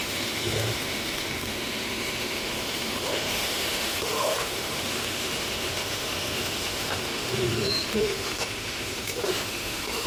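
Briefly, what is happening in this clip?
Brinjal and potato pieces sizzling in oil in a nonstick kadai while being stir-fried, with the metal spatula scraping and tapping against the pan several times.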